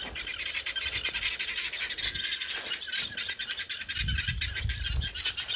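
Guinea fowl giving a rapid, unbroken rattling chatter, with a low rumble on the microphone about two-thirds of the way through.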